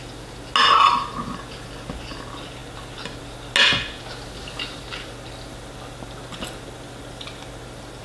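Metal cutlery clinking sharply against a ceramic dinner plate twice, about half a second in and again three seconds later, each clink ringing briefly. Faint chewing and small scrapes in between.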